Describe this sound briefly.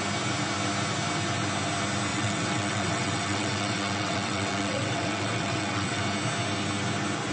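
Front-loading washing machine spinning its empty steel drum fast: a steady motor and drum whir with a few constant hums. The machine is working normally after the repair of a drum that would not turn.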